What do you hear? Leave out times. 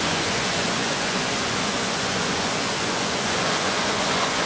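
Heavy rain falling on a copper-clad church dome.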